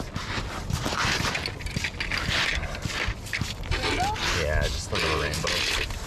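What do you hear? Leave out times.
Boots crunching and scuffing on wet, slushy ice, with scattered knocks and clicks from handling the rod and rig.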